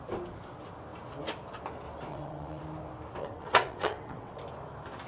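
A few faint clicks and knocks, the sharpest pair close together about three and a half seconds in, from the cab of a 1966 Ford F250 as its floor-mounted high-beam dimmer switch is searched for and pressed.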